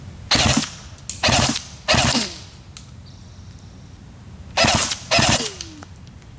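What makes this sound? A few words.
BB gun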